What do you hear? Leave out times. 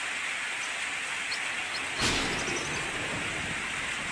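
Steady rain, with thunder.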